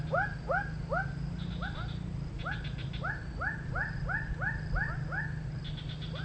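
An animal calling in a rapid series of short calls, each dropping in pitch, about two to three a second, thinning out twice along the way. Brief high buzzing sounds come and go, over a steady low hum.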